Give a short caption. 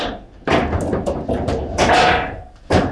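Table football play: irregular sharp knocks and clacks of the ball struck by the figures and of the rods knocking against the table.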